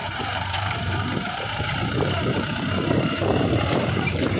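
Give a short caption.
JCB 3DX backhoe loader's diesel engine working under load as the backhoe dumps soil and swings its arm, with a Mahindra tractor's diesel engine running alongside.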